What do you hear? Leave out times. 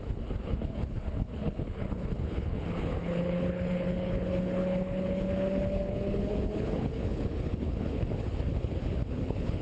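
2004 Infiniti G35 coupe's 3.5-litre V6, fitted with a short-ram intake and a 350Z Y-pipe, pulling hard around a racetrack, heard from the cabin.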